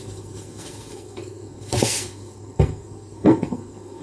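Kitchen handling sounds: a short rustling hiss about two seconds in, then two sharp knocks of kitchen items against a hard surface near the end, the second the louder.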